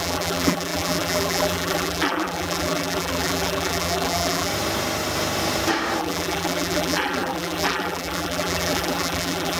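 Wood-fired Hv3 steam locomotive standing with steam up, a steady hiss and hum running throughout, broken by a few sharp knocks, the loudest just under a second in.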